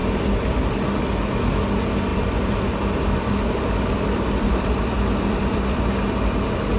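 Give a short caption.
Convenience-store instant-ramen cooking machine, an induction cooker, running with a steady hum while noodles cook in a paper bowl on its plate.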